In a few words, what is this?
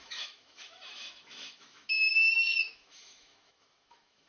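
buzzer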